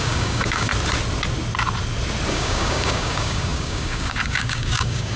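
Knife slicing a needlefish into chunks, the blade clicking on a plastic cutting board in two quick clusters, about a second in and again near the end, over a steady low rumble.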